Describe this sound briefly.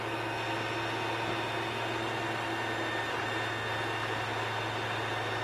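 Steady hum of Creality 3D printers' cooling fans running, with a few thin, steady whines above it.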